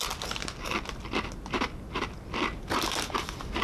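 A person biting into and chewing a thick crinkle-cut potato crisp: a sharp crunch at the first bite, then a run of crunches, heaviest about three seconds in.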